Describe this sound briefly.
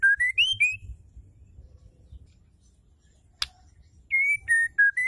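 Female white-rumped shama calling.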